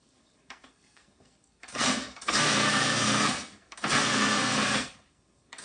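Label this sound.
food processor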